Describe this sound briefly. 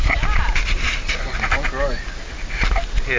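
Indistinct voices with a few scattered knocks and bumps on a boat deck.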